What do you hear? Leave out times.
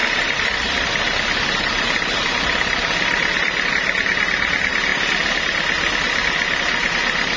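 Band sawmill ripping a large teak log lengthwise into a slab.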